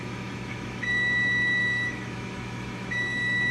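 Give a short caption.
Oven timer beeping.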